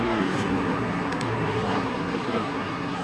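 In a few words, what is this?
background noise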